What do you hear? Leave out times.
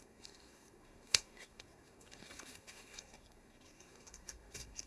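Japanese Power Grip skew carving tool slicing into a block of wood: faint, crisp cutting and scraping strokes.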